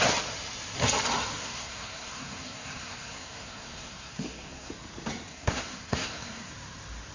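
Water sprayed onto a hot car engine to put out an engine-bay fire, hissing as it turns to steam. Two loud bursts of spray come in the first second and a half, then a steady hiss that slowly fades, with a few sharp knocks partway through.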